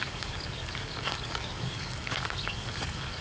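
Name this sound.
kitchen utensils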